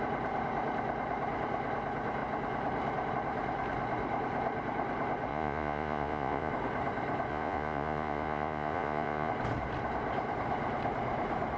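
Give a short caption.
Kintetsu 1000-series electric train running between stations, heard from inside the car: a steady rumble of wheels on rail with a steady hum of tones over it.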